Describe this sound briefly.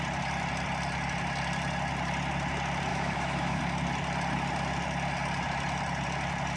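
The Rolls-Royce Merlin V12 piston engines of a de Havilland Mosquito running at idle during a ground engine test run.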